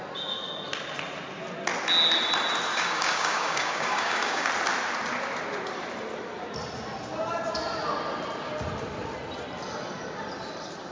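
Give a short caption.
Basketball gym.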